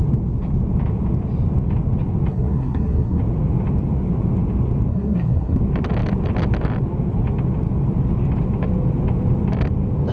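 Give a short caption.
Airbus A340 cabin noise at a window seat during takeoff and initial climb: a steady, loud low roar of the engines and airflow.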